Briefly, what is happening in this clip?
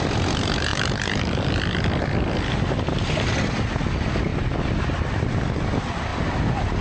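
Steady low rumble of a moving road vehicle, with wind buffeting the microphone.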